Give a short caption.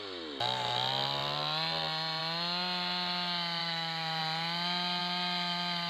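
Petrol two-stroke chainsaw running at high revs while cutting branches. The engine pitch falls and climbs back a few times as the throttle is let off and squeezed again.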